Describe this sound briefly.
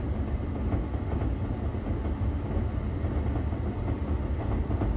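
JR Shikoku 1000 series diesel railcar running along the line at steady speed: a continuous low diesel engine drone with wheel-on-rail running noise, heard from the front of the cab.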